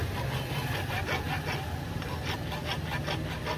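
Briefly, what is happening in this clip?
Hand file rasping across the steel shackle of an antique padlock clamped in a bench vise, in a quick even rhythm of strokes, filing off rust. A steady low engine hum runs underneath and is the loudest sound.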